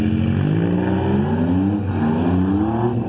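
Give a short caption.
Stock front-wheel-drive derby cars' engines revving on a dirt track, the pitch rising and falling over and over.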